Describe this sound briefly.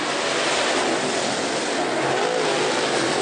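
Limited late model dirt track race cars' V8 engines running at speed, heard as a steady wash with engine notes that waver in pitch.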